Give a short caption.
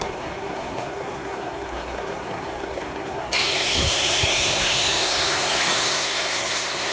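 A steady background hum.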